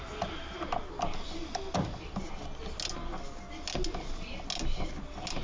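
Irregular sharp clicks and small taps, about one a second, from hands working wiring and small parts in a car's engine bay. A few of them come with a short hissy scrape.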